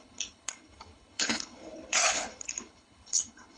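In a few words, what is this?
spoon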